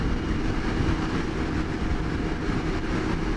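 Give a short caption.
Piaggio Medley 150 scooter's liquid-cooled 155 cc single-cylinder engine held at full throttle near its top speed of about 118 km/h: a steady engine drone under a constant rush of wind noise.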